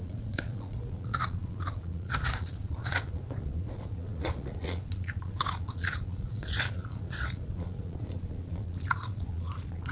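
Close-up chewing of fried eel in balado chili sauce: irregular crisp crunches and bites, the loudest about two seconds in.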